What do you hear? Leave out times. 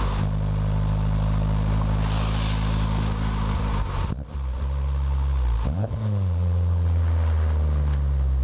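Fiat 500 Abarth's turbocharged 1.4-litre four-cylinder running at low revs, around 2,000 rpm, through a catless downpipe and Ragazzon cat-back exhaust with twin mufflers, heard from inside the cabin while driving.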